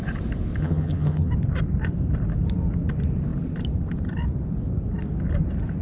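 Small water splashes and drips ticking against a kayak hull as it moves over calm sea, irregular and scattered, over a steady low rumble of wind on the microphone.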